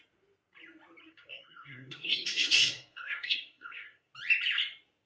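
Small pet parrots (budgies, cockatiels and a lovebird) chirping and squawking in repeated short calls, with a loud harsh squawk about one and a half seconds in and a brief lull near the end.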